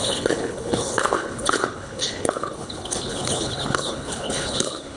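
Pickleball rally: paddles pop against the plastic ball about six times, at uneven gaps of half a second to a second and a half, the back-and-forth of a volley or dink exchange.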